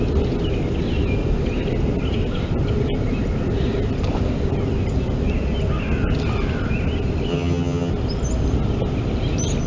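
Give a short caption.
Birds chirping and calling.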